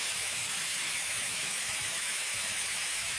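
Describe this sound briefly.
Heavy rain pouring down, a steady loud hiss.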